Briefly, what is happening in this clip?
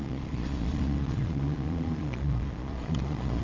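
Car engine and road noise while driving, the engine note shifting up and down several times, with a few light clicks.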